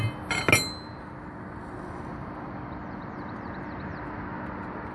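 Three or four sharp clinks of hard objects knocking together within the first second, then a steady background hum.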